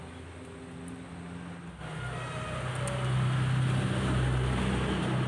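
A motor vehicle's engine passing close by, a steady low hum and road noise swelling to a peak about three and a half to four and a half seconds in and then easing off.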